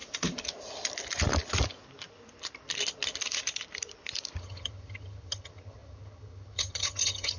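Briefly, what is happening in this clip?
Wooden Brio toy track pieces and toy trains being handled: irregular clicks, knocks and rustles in scattered clusters.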